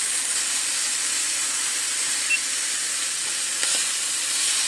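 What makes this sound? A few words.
hiss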